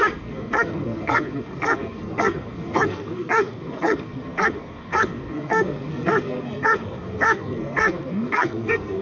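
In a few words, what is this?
dog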